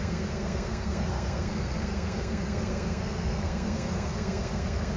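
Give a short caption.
Small river waterfall, water falling and rushing over rocks into a shallow pool, a loud, steady rush close by.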